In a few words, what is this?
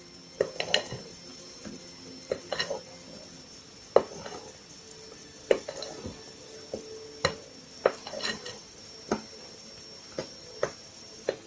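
sieve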